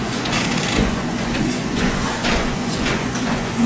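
Soft, irregular footsteps of a person crossing a stage, a few faint knocks over the steady hiss of a theatre auditorium.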